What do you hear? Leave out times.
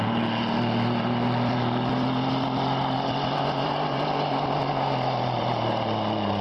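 Cabover International semi's diesel engine running flat out while pulling a weight-transfer sled. Its pitch sinks slowly as the truck works against the sled.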